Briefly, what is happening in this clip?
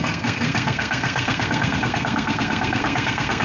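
Compact farm tractor's diesel engine running steadily with a fast, even beat as it pulls an inter-row cultivator through the soil, heard from on board.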